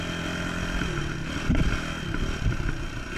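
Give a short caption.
Dirt bike engine running under load over sand, its pitch rising and falling again and again as the throttle is opened and closed. A few sharp knocks cut through.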